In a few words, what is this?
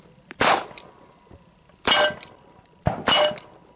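pistol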